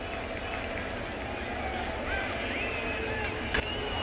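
Ballpark crowd murmur with faint distant voices, and a single sharp crack of a bat hitting the ball near the end.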